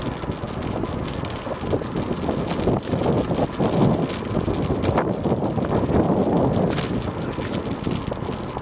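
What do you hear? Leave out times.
Wind rushing over the microphone of a camera riding on a moving bicycle, with road rumble and small knocks as the bike rolls over the pavement.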